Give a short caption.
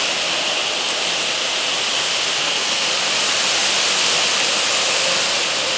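Steady, noisy drone of go-kart engines running around an indoor track, blurred into an echoing wash by the hall, with a faint engine whine that swells slightly and fades.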